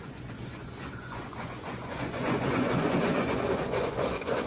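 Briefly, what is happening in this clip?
Istobal in-bay automatic car wash in its cycle: a steady low hum.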